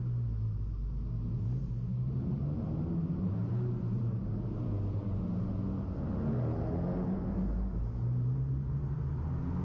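Turbocharged four-cylinder engine of a 10th-generation Honda Civic Si running at low speed, heard from inside the cabin; its low hum swells a little in the middle with light throttle.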